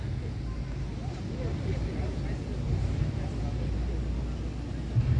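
Low, steady rumble of a small boat under way on a river, with wind buffeting the microphone in gusts and faint voices over it.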